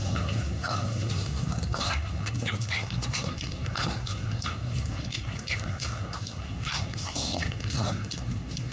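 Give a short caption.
A piglet and a baby macaque eating at close range: chewing and crunching on fried potato, with many small clicks and smacks.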